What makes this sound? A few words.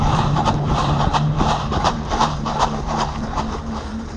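footsteps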